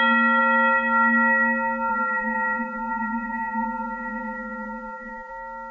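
Electric guitar's last note ringing out after the playing stops, one sustained pitched tone fading slowly away over several seconds.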